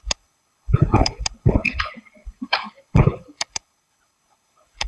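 Computer mouse and keyboard clicking: three quick double clicks, one near the start, one past the middle and one near the end, with softer key taps between them, among them the A key pressed three times.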